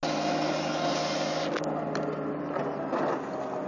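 Skid-steer loader engine running steadily, with several sharp knocks and scrapes as its bucket pushes rubble along a concrete kerb.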